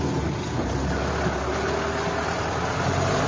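Jeep engine running, with rumble and rattle from the vehicle on a rough dirt track; the engine pitch climbs slowly in the second half.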